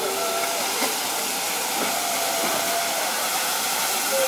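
Narrow-gauge steam locomotive approaching slowly, with a steady hiss of steam.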